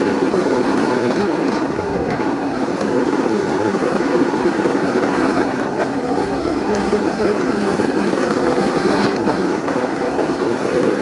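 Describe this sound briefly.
Pillar drill motor running with a steady hum while it drills holes in an aluminium plate.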